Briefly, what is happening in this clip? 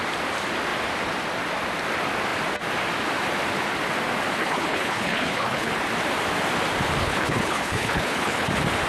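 Steady rush of water and spray from the hulls and wake of the SWATH patrol boat P-06 Cēsis running past at speed.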